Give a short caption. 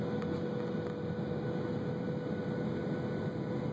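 Cabin noise of a Boeing 737-800 on approach, heard from a window seat over the wing: the steady rush of airflow and the CFM56-7B turbofan engines running, with a steady hum through it.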